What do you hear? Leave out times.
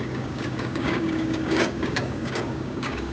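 Komatsu PC78US mini excavator's diesel engine running steadily, with a higher tone that comes and goes as the arm and bucket move. Several scraping knocks come from the steel bucket working the dirt.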